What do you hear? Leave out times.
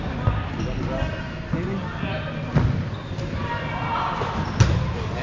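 Dodgeballs being thrown and bouncing, with irregular sharp thuds and smacks throughout, mixed with players shouting across a large echoing hall.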